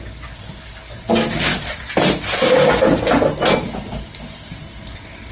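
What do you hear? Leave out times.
Metal cooking pots, lids and a kettle clattering and knocking together as they are handled and stacked, in three bunches.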